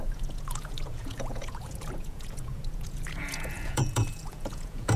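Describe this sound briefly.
Boat hook and mooring pennant line hauled over a boat's metal bow rail, knocking and clattering against it a few times.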